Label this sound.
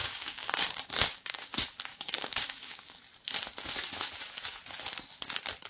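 plastic bag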